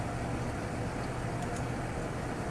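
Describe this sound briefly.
Steady low hum of room tone, unchanging throughout, with no handling or other distinct sounds.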